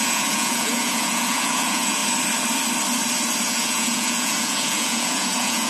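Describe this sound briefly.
Helicopter turbine engine running steadily on the ground, a continuous whine over a broad engine noise.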